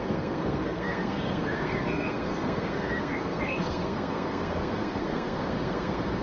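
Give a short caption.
Steady rush of a fast-flowing river running over shallow rapids.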